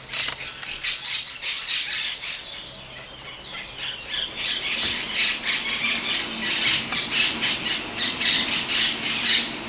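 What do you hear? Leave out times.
Monk parakeets calling.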